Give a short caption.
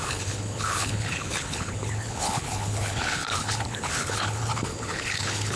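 Fish being prepared by hand on a wooden board: a knife scoring the fish skin.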